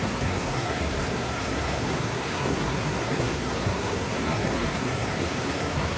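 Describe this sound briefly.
Mountain waterfall: a steady, even rush of falling water that holds the same level throughout.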